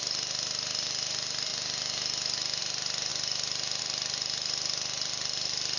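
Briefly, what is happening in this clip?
Briggs & Stratton Model 23 engine running steadily, belt-driving a Hamco 3500-watt generator head.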